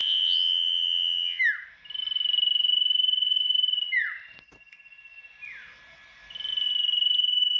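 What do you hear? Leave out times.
Sirtu songbird singing loud phrases.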